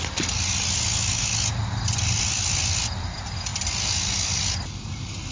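High-pitched insect buzzing that comes in stretches of about a second and stops between them, over a low steady hum, with one sharp click just under half a second in.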